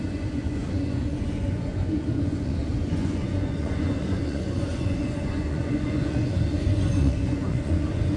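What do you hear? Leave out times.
CSX intermodal freight train's container cars rolling past: a steady rumble of steel wheels on the rails.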